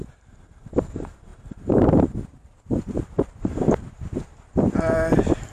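Rustling and knocking noises close to the microphone, with a louder rush about one and a half seconds in and a quick run of light clicks after it; a person's voice starts near the end.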